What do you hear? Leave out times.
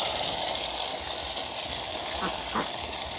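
Coconut water poured into a pot of fish and pork fat.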